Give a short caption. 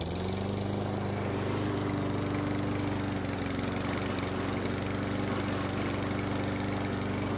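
A few faint knocks.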